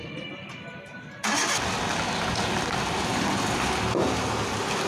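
Hyundai i10's engine started about one and a half seconds in, then running steadily. A single sharp knock near the end.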